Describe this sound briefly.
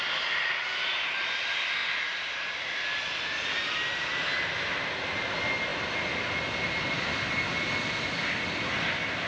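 McDonnell Douglas MD-11 trijet on its takeoff roll at takeoff thrust, with a continuous jet roar.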